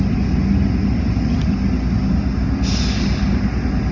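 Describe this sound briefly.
Automatic car wash running, heard from inside a car: a steady rumble of spraying water and machinery.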